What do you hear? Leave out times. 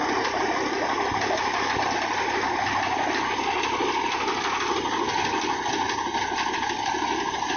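Reaper cutting wheat behind an Al Ghazi tractor.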